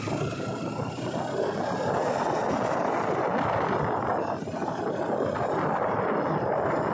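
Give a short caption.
Sport motorcycle engine running while riding at low speed, with wind rushing over a helmet-mounted microphone; the noise swells and eases as the throttle and speed change, with a faint rising engine note early on.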